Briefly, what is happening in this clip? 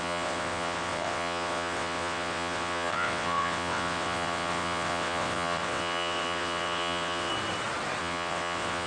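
Traffic driving through a flooded street in the rain: a steady hiss of rain and tyres in water, with several short car horn honks.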